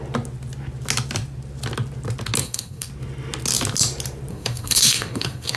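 Thin plastic label being peeled off a plastic water bottle: irregular crinkling and crackling, with a few sharper crackles.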